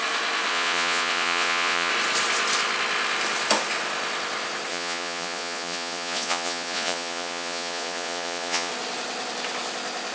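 Homemade pulse motor running at speed, a steady mechanical hum with a few sharp clicks.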